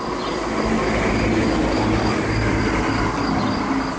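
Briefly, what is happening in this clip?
Crickets chirring steadily, a thin high-pitched pulsing line of sound.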